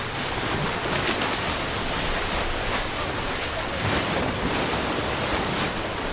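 Rushing, splashing water of a moving boat's bow wave streaming along the hull, with wind on the microphone and a low steady engine hum underneath.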